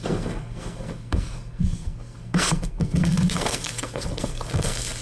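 Foil trading-card packs crinkling and rustling as they are handled, with a few sharp crackles.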